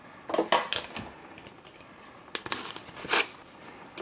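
Plastic embossing folder and cutting plates being slid out of a Big Shot die-cutting and embossing machine and the folder opened to free the embossed cardstock, giving a few short scrapes and rustles.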